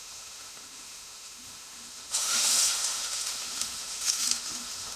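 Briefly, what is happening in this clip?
Urad dal and colocasia-leaf pakoras deep-frying in hot oil in an aluminium kadhai.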